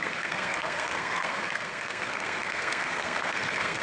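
Large concert-hall audience applauding steadily, a dense wash of many hands clapping.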